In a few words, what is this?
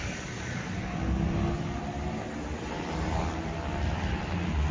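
generator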